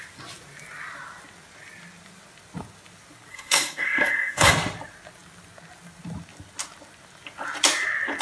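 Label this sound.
frying batter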